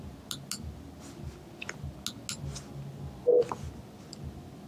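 Computer mouse clicking: two quick pairs of sharp clicks, the second pair about a second and three quarters after the first, plus a short low sound a little over halfway through.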